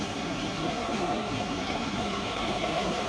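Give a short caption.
CPTM electric multiple-unit train rolling slowly past the platform: a steady rumble of wheels on rail.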